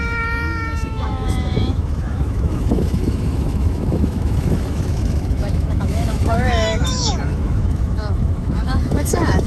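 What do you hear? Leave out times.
A car driving at road speed, with a steady low rumble of road and wind noise from inside the cabin.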